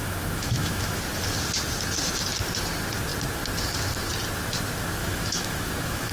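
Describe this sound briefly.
Small plastic clicks and rustling as translucent plastic blast-effect pieces are handled and pressed into the ports of a plastic toy figure.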